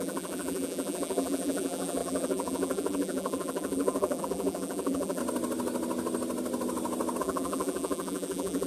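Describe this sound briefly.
Light helicopter running on the ground with its main rotor turning before lift-off: a steady engine and rotor drone with a thin high whine over it.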